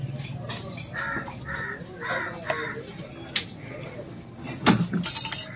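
Butcher's knife working a lamb head on a wooden chopping block: a couple of sharp knocks of the blade on the block, then a brief metallic scrape near the end. A few short animal calls sound in the background early on.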